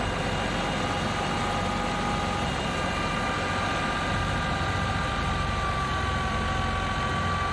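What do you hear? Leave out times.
Fiat 480 tractor's three-cylinder diesel engine running steadily under load, driving a wheat thresher by its shaft. Together they make a continuous low rumble with a high whine that wavers slightly in pitch.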